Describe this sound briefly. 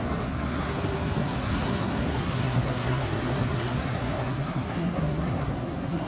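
Ocean surf washing and breaking onto the beach.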